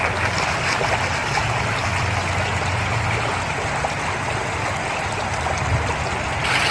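A rain-swollen river flowing in a steady rush of water, which grows louder about six seconds in.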